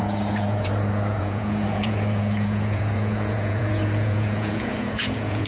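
Steady low machine hum from an unseen motor running continuously, with a few faint short clicks over it.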